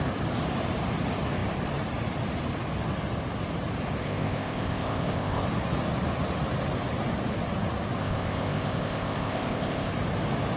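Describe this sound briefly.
Ocean surf breaking and washing onto a sandy beach, a continuous wash of waves that swells and eases slightly.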